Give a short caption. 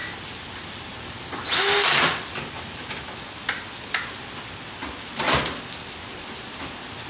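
Cordless drill-driver turning the clamp screws on a circular-saw guide in four short runs, its motor spinning up in pitch at each trigger pull, with a few light clicks between runs.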